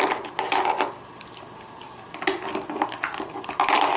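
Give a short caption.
A dog nosing and pawing at a hard plastic puzzle board. The bone-shaped plastic pieces give irregular clicks, knocks and short rattles as they are pushed, lifted out and knocked against the board.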